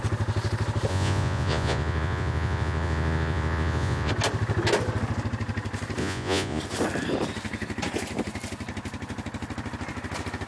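Yamaha Rhino 450 UTV's single-cylinder engine running at low speed with an even pulsing beat, dropping to a quieter idle about seven seconds in. A few sharp clatters and knocks come around the middle.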